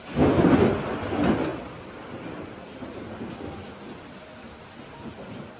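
Steady rain with a loud clap of thunder about half a second in, rumbling in two swells and dying away after about a second and a half.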